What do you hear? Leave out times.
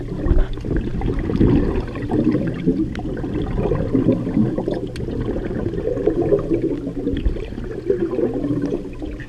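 Muffled underwater bubbling and gurgling heard through a waterproof camera housing, from a scuba diver's exhaled regulator bubbles, in irregular surges with scattered clicks.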